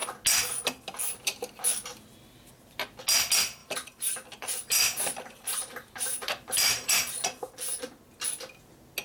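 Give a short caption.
Ball-peen hammer striking an aluminum block laid over a round metal part, in quick runs of sharp, ringing metallic blows with short pauses between them. The part is turned between blows to flatten its dented edge back round.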